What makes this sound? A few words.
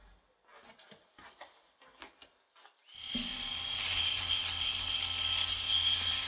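electric razor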